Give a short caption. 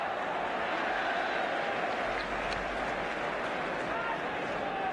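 Steady noise of a large football crowd on the terraces, many voices merging into one constant sound, with occasional single shouts rising out of it.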